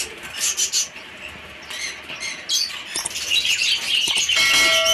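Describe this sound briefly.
Flock of cockatiels and other small parrots in a breeding aviary chattering and calling, many at once.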